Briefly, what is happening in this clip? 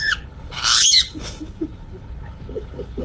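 Indian ringneck parakeet squawking.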